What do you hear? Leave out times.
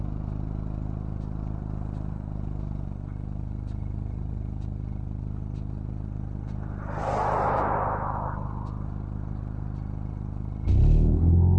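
Mazda MX-5's inline-four through its stock exhaust, running at low revs.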